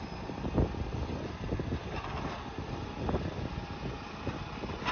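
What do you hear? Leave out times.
Volvo side-loader garbage truck with a Superior Pak body: the diesel engine runs and revs as the hydraulic arm grabs, lifts and empties a wheelie bin.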